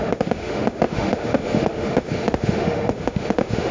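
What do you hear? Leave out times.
Aerial fireworks from firework batteries firing in rapid succession.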